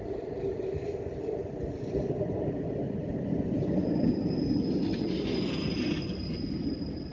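71-911EM 'Lvyonok' low-floor tram approaching on the track and passing close by, its wheels and running gear rumbling louder as it goes past. A steady high whine comes in about halfway through.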